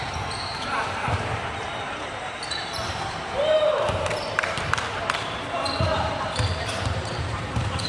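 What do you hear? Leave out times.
A basketball bouncing on a hardwood court, with scattered short knocks, and players' distant shouts and calls echoing in a large sports hall.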